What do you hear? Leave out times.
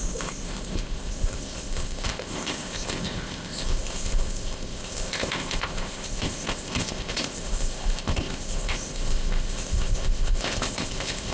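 Working sounds on the deck of a cod-jigging boat: a steady low rumble, a thin high squeal that keeps coming and going, and scattered sharp knocks and clicks of fishing gear and fish being handled.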